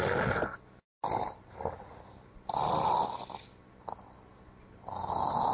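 A loud, rough, breathy noise lasting about a second and a half and cut off abruptly, then three shorter rasping breath-like noises a second or two apart.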